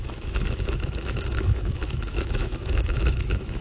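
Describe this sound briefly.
Bicycle rolling over a gravel path: a steady low rumble of tyres and wind on the microphone, with frequent small clicks and rattles.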